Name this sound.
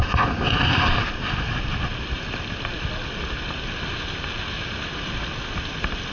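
stream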